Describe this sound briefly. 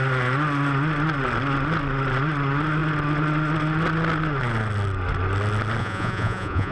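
Engine of a stubble-field cross racer under hard throttle, repeatedly revving up and dropping back as it shifts gear and slows for turns. A steady rush of wind and rough knocks from the bumpy field ride along with it.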